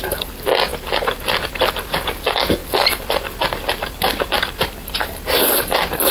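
Close-miked biting and chewing of enoki mushrooms in chili oil: a quick run of short, wet bite and chew sounds, several a second. About five and a half seconds in comes a longer, louder slurp as the strands are drawn into the mouth.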